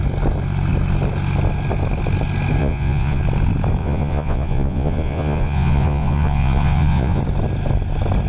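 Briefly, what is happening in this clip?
John Deere 5050D tractor's three-cylinder diesel engine running steadily under load, pulling a rotary tiller through wet paddy mud.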